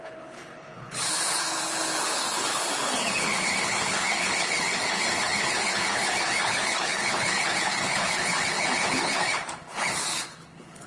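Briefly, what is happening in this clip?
Power drill boring a long ship auger bit into the wooden framing of a SIP wall.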